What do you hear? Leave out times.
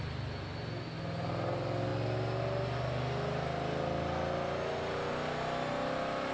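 Ford Mustang's engine running on a chassis dynamometer. It holds a fairly steady note.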